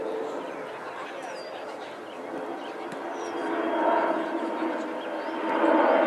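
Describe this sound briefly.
Airplane flying over.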